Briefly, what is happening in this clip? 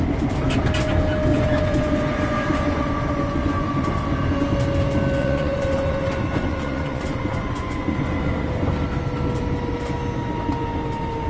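Class 321 electric multiple unit heard from inside a passenger coach, running with a steady low rumble from wheels and track and frequent short clicks over the rails.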